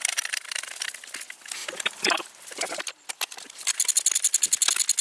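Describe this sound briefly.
Serpentine belt being worked onto the engine pulleys by hand, with quiet rubbing and light knocks.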